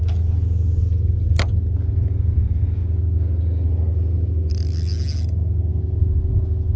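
A steady low rumble and hum, with a sharp click about one and a half seconds in and a brief hiss about five seconds in.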